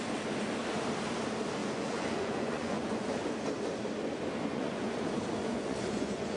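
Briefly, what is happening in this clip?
A train rolling past at close range.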